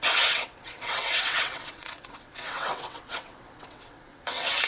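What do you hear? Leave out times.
Freshly sharpened kitchen knife making test slicing cuts: about half a dozen short rasping swishes with pauses between them.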